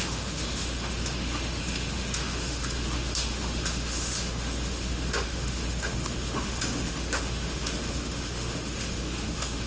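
Close-up eating sounds: chopsticks clicking against a plate and pan, and moist chewing and mouth noises as glass noodles and beef are eaten. Many small irregular clicks over a steady low hum.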